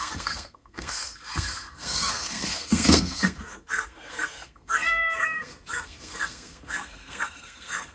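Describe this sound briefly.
Robotic pet cat meowing through its speaker.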